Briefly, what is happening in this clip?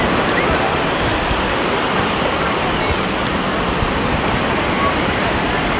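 Sea surf washing onto a beach, a steady rush of noise without breaks.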